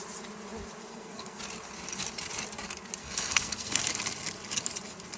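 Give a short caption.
Wild honey bee colony buzzing at its exposed comb, a steady dense hum.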